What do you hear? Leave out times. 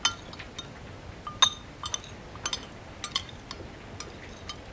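A metal teaspoon clinking against a china teacup as tea is stirred.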